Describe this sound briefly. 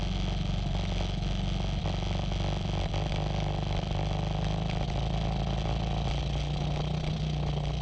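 Small outrigger boat's engine running steadily at speed, with water spray hissing off the hull.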